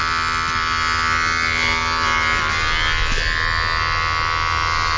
Chapel Fields, Helperthorpe, Malton, UK - lockdown ... backyard haircut ...